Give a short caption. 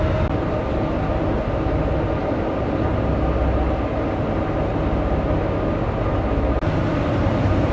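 Engines of rigid inflatable patrol boats running at speed on the water, a steady engine tone with water and wind noise.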